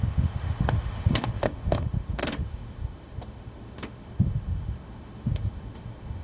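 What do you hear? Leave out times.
Small Caframo Dragonfly fan's soft blades clicking against a cat's paw as the cat stops and lets go of them: irregular sharp ticks, a dozen or so, over a low rumble. The repeated stalling of the fan is straining its motor.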